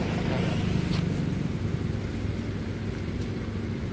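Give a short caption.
A motor vehicle's engine running nearby.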